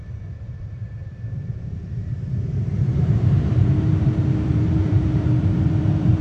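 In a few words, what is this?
jet engine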